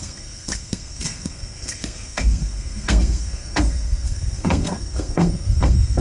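Irregular light knocks and clicks, a few with a dull low thump, over a faint steady high-pitched drone.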